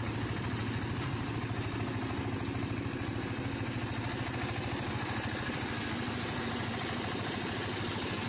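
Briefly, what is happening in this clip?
The 10 HP Kirloskar air-cooled diesel engine of a concrete mixer with a ladder hoist, running steadily.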